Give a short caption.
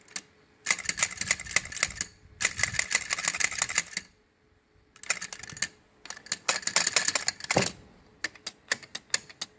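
Bursts of rapid, sharp clicking and light rattling from a rebuilt Quadrajet carburetor and its small metal parts being handled on a wooden bench.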